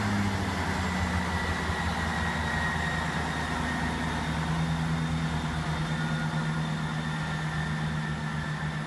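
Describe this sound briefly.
Class 158 Express Sprinter diesel multiple unit pulling away from a station.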